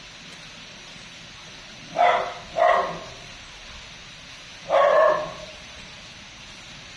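An animal calling three times: two short calls about one and a half seconds in, then a longer one about four and a half seconds in.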